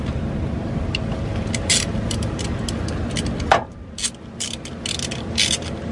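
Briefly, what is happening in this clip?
Allen key working the mounting bolts of a Tremec TKX shifter: irregular sharp metal clicks and clinks.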